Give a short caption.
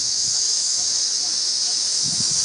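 Steady high-pitched drone of forest insects.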